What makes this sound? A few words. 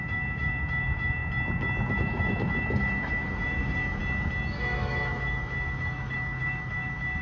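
train horn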